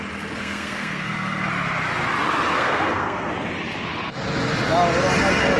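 A road vehicle passing along a highway: engine and tyre noise swell to a peak about two and a half seconds in and fade. After an abrupt cut, steady traffic noise with voices near the end.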